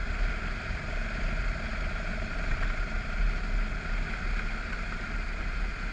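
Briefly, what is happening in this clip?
BMW F650GS motorcycle engine running steadily under way, with a low rumble of wind on the microphone.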